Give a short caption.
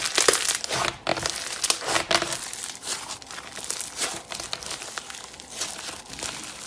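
Crunchy foam-bead slime (floam) being stretched and squeezed by hand, giving dense crackling with louder crunchy bursts and quieter stretches between.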